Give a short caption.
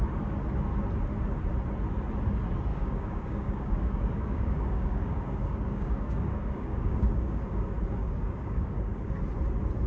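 Road and tyre noise heard inside a Tesla's cabin while it drives at steady speed: a steady low rumble with no engine note.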